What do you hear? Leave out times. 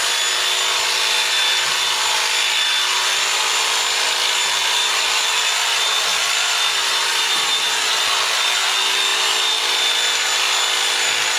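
Electric sheep-shearing handpiece running steadily, a hum with a thin high whine over it, as it shears wool off a sheep.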